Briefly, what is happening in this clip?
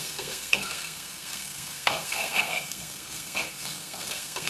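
Sliced onions and green chillies sizzling in hot oil in an earthenware pot while a steel spoon stirs them, scraping and knocking against the pot many times over a steady hiss.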